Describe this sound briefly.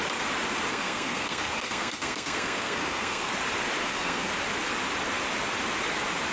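Steady rush of a swollen, muddy river in flood. Over it, sharp knocks come in quick groups of three or four several times, from the bamboo treehouse frame being worked on.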